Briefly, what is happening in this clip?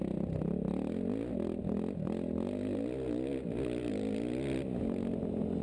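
Four-stroke dirt bike engine revving up and down again and again as the rider works the throttle and gears on a rough trail, with a few sharp knocks from the bike over the ground.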